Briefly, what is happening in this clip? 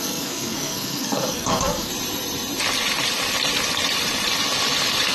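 Sliced onions frying in hot oil in a steel pot, a steady sizzle as they turn golden brown.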